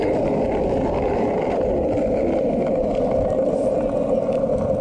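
Skateboard wheels rolling over asphalt: a steady rumble.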